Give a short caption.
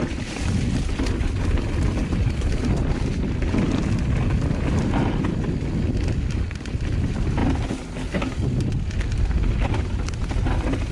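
Mountain bike ridden fast down a dirt trail: steady tyre noise on the ground and constant clattering of the chain and frame over bumps, with heavy wind rumble on the action camera's microphone.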